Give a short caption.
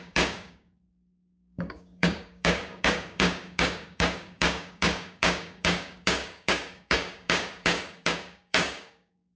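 Ball-peen hammer striking a large steel socket used as a driver, tapping a new grease seal into a wheel hub until it seats flush.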